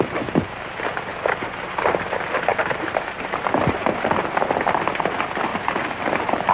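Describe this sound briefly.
Several horses galloping, a fast irregular clatter of hoofbeats on dirt. It opens on the fading end of a loud gunshot blast.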